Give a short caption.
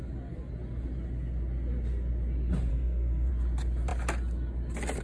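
Carded Hot Wheels packs, plastic blisters on cardboard backs, rustling and clacking against each other and the cardboard case as they are pulled out one at a time.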